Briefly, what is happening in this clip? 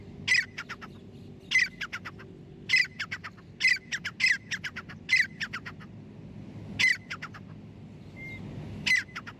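Grey francolin calling: loud, sharp notes that sweep quickly downward in pitch.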